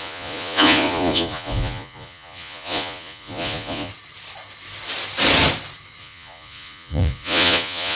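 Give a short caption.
Kitchen utensils and cookware clattering now and then: about ten short, irregularly spaced knocks and scrapes.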